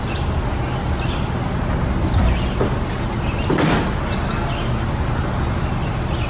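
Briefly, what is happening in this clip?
Outdoor ambience: small birds chirping repeatedly over a steady low rumble.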